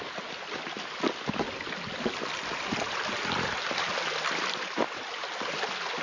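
Shallow, rocky creek babbling steadily over stones, with a few short knocks about one, two and five seconds in.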